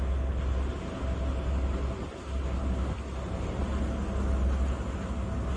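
Motorboat running at speed: the engine's steady drone under the rush of churning wake water, with wind buffeting the microphone in a low rumble that drops out briefly a few times.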